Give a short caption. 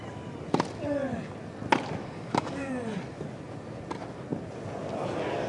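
A tennis rally on a grass court.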